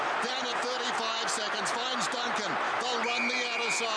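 Packed football stadium crowd, a steady roar of many voices during tense late play, with a steady high whistle-like tone in the last second.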